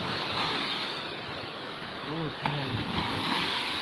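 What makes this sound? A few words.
ocean waves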